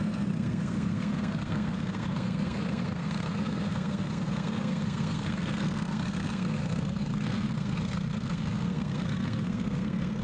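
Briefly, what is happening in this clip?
A pack of dirt-oval racing karts, powered by single-cylinder four-stroke clone engines, running together in a steady, continuous drone as they circle the track.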